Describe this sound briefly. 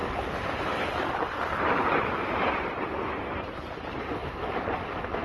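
Wind rushing over the microphone and skis scraping across packed snow while skiing downhill: a steady, loud rush of noise.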